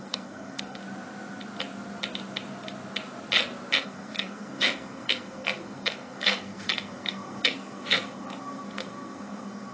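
Old mechanical typewriter being typed on: irregular sharp clacks of the keys striking, a few a second, loudest through the middle stretch.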